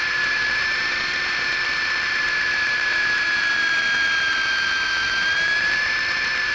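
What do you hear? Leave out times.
MJX F645 RC helicopter's electric motor and rotor drive whining steadily in flight, heard close up through its own onboard camera.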